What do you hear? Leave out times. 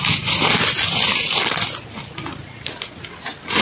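Bare hand digging and scraping through dry, crumbly soil to free a sweet potato: faint crunching and rustling of earth in short bursts.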